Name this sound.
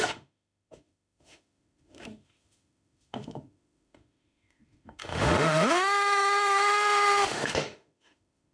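cordless drill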